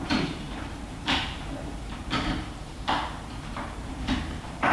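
Soft footsteps on a tiled floor, about one a second, as a person walks across a small room.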